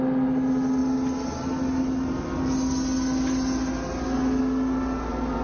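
Dark horror-soundtrack drone: a steady low tone under higher tones that slowly climb in pitch, building tension, with swells of hiss coming in about every two seconds.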